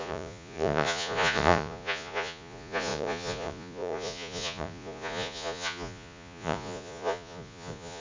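Chalk scraping on a blackboard in a series of short strokes, first drawing a straight line along a wooden ruler, then writing letters.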